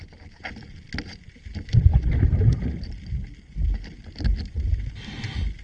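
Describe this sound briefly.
Scuba diver's regulator breathing underwater.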